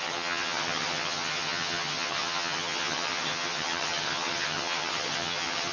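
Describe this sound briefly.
Flowing water rushing steadily, an even hiss that never breaks or changes.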